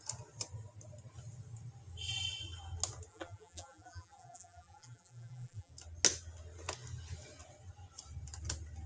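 Scattered plastic clicks and snaps as the hinge cover strip of an HP Compaq Presario V6000 laptop is pried loose with a small metal tool, with keys clacking under the hands. A short squeak comes about two and a half seconds in, and the sharpest snaps come near the end.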